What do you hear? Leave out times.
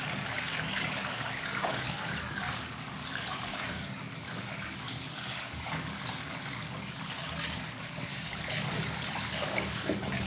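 Water in a bathtub sloshing and splashing around sneaker-clad feet moving in it, as a steady watery rush with small irregular splashes.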